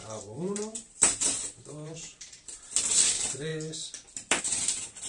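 Makedo Roller-up's toothed wheel rolled firmly over corrugated cardboard, scraping and clicking in several short strokes as it perforates a cutting line. A man's voice talks over it.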